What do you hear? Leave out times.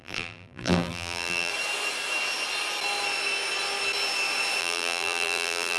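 Several sharp wooden clacks as ash frame pieces are handled on the bench.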